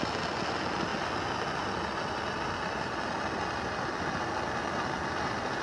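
Handheld propane torch burning steadily, an even rushing hiss of its blue flame.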